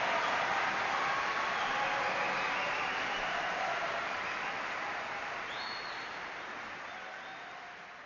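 Large audience applauding and cheering after a choral performance, with a brief high whistle about five seconds in. The applause fades out gradually over the second half.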